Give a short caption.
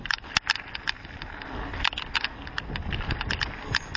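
Mountain bike clattering and rattling over a rough dirt trail, with rapid, irregular sharp clicks throughout.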